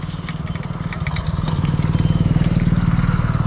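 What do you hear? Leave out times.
A motor vehicle's engine passing by.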